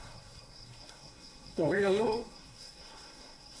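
A man's voice speaks one short phrase about two seconds in. Under it a faint, steady high-pitched tone, like an insect's continuous trill, runs throughout over a low hum.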